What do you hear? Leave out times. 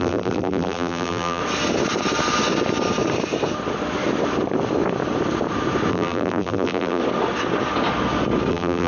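Case CX130D long-reach excavator working, its diesel engine running under load with the hydraulics moving the boom and bucket.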